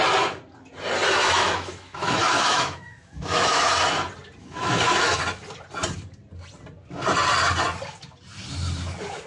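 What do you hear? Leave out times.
Washing machine running its wash cycle.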